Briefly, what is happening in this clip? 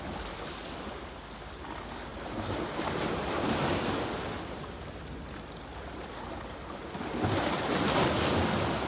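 Sea waves breaking and washing against rocks.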